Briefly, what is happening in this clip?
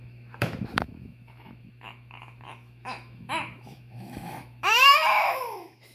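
Baby babbling and laughing.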